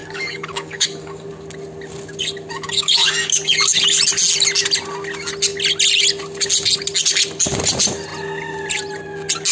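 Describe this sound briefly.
A flock of budgerigars chirping and chattering in quick bursts of short high calls, over a steady low hum.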